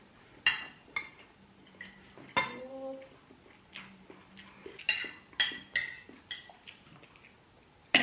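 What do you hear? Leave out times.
Metal spoon and fork clinking and scraping against a plate while eating, in irregular clinks.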